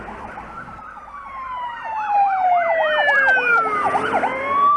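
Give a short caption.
Fire engine sirens sounding as they pass, changing between slow rising-and-falling wails and rapid yelps, with two sirens overlapping at times.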